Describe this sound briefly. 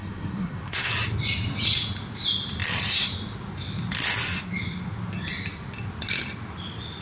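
Balisong butterfly knife being flipped: irregular metallic clicks and clacks as its 7075 aluminium handles swing around the blade and strike each other, with a few louder clacks among the lighter ticks.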